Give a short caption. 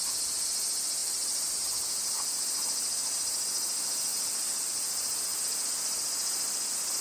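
A dense chorus of cicadas singing as one steady, unbroken high-pitched drone.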